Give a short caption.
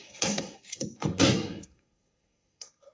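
Maglula UpLULA plastic magazine loader clacking as it is pressed down on a Glock magazine to push 9mm cartridges in, with cartridges clicking into place.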